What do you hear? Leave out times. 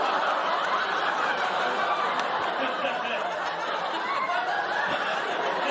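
Sitcom studio audience laughing.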